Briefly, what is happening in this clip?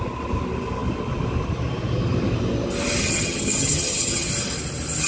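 Double-deck electric commuter train pulling out of the platform close by, its wheels and traction gear running.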